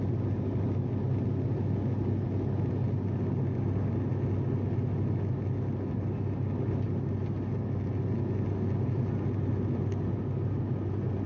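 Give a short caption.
Cabin drone of an ATR 42-500 turboprop in cruise: its engines and six-blade propellers, heard inside the cabin as a steady, loud low hum with an even rush above it.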